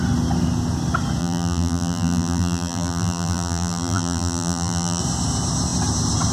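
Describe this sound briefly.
Evening insect chorus.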